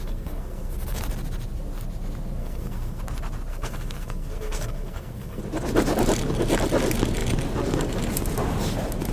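Pencils scratching on paper as people write, louder from about halfway through, over a steady low room hum.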